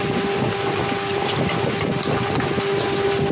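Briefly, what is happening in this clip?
Wood lathe running with a steady hum, with irregular ticks and scrapes as a turning tool cuts the spinning wood.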